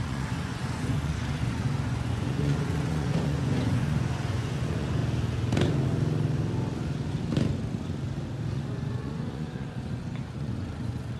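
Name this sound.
motorcycle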